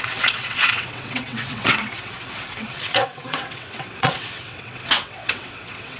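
Wooden handloom knocking and clacking as the weaver works the flat wooden beater and shed sticks to pack in the weft: about half a dozen sharp knocks at uneven intervals, the loudest about two and a half and three and a half seconds in, with a light rustle of thread between them.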